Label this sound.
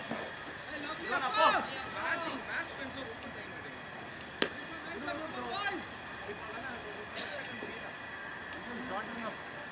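shouting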